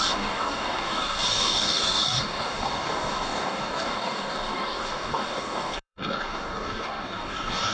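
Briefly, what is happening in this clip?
A scuba diver breathing through a regulator, heard underwater.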